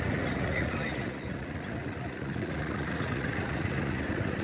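Road traffic on a busy city street: a steady rumble of passing vehicles, with two short sharp sounds about a second in.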